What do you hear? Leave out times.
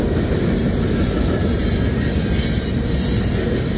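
Freight train rolling past at close range: a steady rumble of steel wheels on the rails.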